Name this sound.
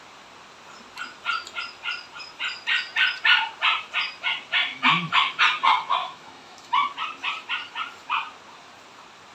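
animal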